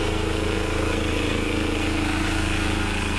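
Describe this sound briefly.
Fischer Panda marine diesel generator running steadily at constant speed, a low, even drone.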